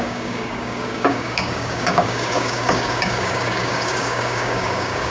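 Ground beef and tomatoes sizzling in a pot while a wooden spoon stirs them, with several sharp knocks of the spoon against the pot in the first few seconds.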